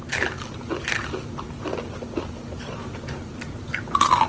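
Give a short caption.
Takis rolled tortilla chips crunched and chewed close to the microphone by two people eating, in irregular sharp crunches.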